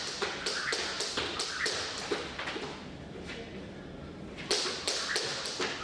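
Quick runs of sharp taps and thumps, about three or four a second, in two stretches of some three seconds each with a lull of about two seconds between.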